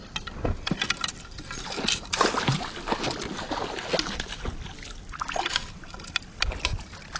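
A hooked rainbow trout splashing at the surface as it is played in and brought to the net, with water sloshing and the fly line being stripped in by hand. The sound comes as an irregular run of splashes and knocks.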